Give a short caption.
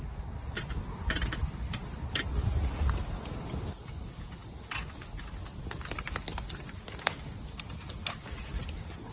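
Small twig campfire crackling.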